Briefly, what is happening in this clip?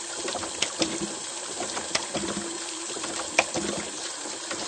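Water jetting from a pipe onto a small bamboo water wheel and splashing down into a pond, a steady rush and patter.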